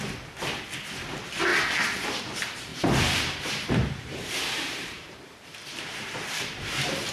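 A body thumping down onto foam mats as an aikido partner is taken down and pinned, the loudest hit about three seconds in with a second thump a second later, amid rustling of the cotton practice uniforms and knees and feet shuffling on the mat.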